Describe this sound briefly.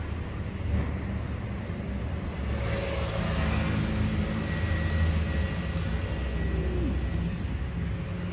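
Road traffic: a steady low rumble of passing vehicles.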